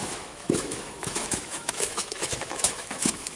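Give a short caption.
Hoofbeats of a ridden horse moving over sand arena footing.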